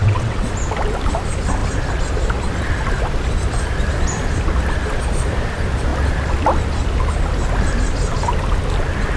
Russia, Leningrad Oblast, river Voytolovka - rivervoytolovka
Riverside of Voytolovka. Waterflow, crows and other birds, occasional trains and planes.
Recorded with Zoom H5